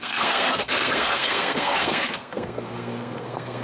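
Heavy canvas blackout cover rustling and crumpling as it is handled, loud and crackly for about two seconds, then giving way to a quieter low steady hum.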